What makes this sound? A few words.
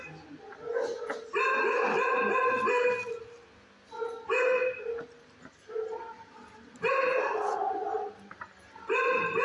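dog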